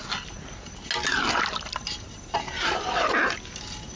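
Flat spatula stirring thin curry in a black iron kadai, with sharp knocks of the spatula against the pan about a second in, again halfway through, and at the end, the first knock the loudest.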